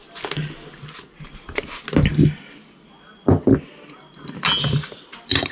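A quiet stretch with a few short, muffled bits of voice. About four and a half seconds in comes one sharp, light clink, like china or glass on the table.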